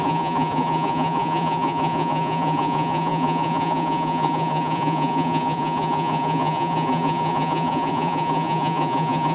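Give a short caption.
Domestic sewing machine stitching free-motion embroidery, running steadily without a break: a constant motor hum with a steady high tone under fast, even needle strokes.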